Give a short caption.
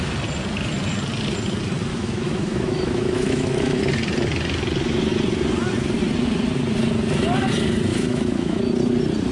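Small motorcycle engines running steadily in close traffic, their pitch wavering as the bikes ride along together, over a wash of road and wind noise.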